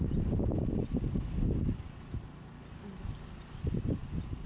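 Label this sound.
wind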